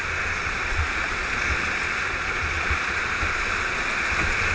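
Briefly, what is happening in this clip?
Whitewater rapids rushing steadily around an open canoe, heard from aboard, with a few brief louder splashes.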